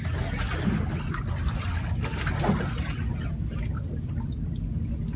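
Water lapping and sloshing against the hull of a small boat, over a steady low rumble.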